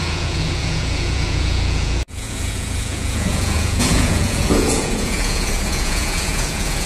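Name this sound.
engine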